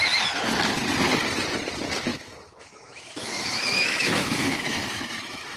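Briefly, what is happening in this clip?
Arrma Mojave 6S RC truck driving fast over grass on 6S power.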